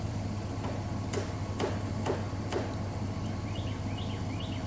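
Four sharp knocks, about two a second, as fittings are worked onto a submersible well pump's drop pipe, over the steady hum of an idling engine. A few short, high chirps follow near the end.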